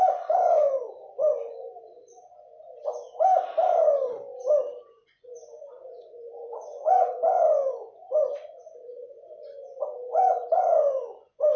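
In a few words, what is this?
dove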